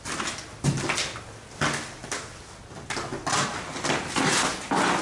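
Footsteps crunching over a floor strewn with fallen plaster and paint chips, a few scattered steps at first, then closer together and louder near the end.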